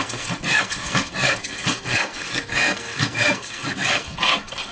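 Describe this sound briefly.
Handsaw cutting through a sheet of plywood.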